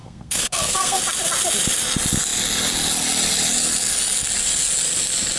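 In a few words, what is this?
welding arc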